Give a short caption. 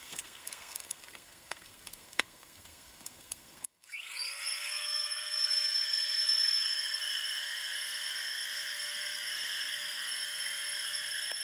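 Small handheld battery-powered blower fanning the kindling of a campfire.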